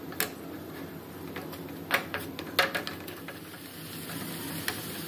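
Wooden spatula stirring a wet onion-tomato masala in a metal pan, knocking against the pan a few times, over the steady sizzle of the mixture simmering in its added water.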